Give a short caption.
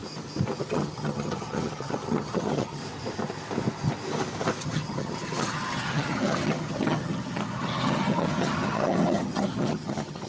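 English cocker spaniel pawing and turning in a padded fabric dog bed, trying to settle.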